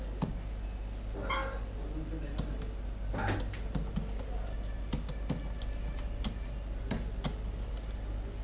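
Computer keyboard keystrokes, about ten separate clicks at an uneven, unhurried pace, over a steady low hum. Two brief, softer smeared noises come near one and a half and three seconds in.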